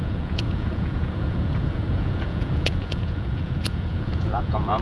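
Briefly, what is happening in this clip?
Steady low rumble of a car driving, heard from inside the cabin.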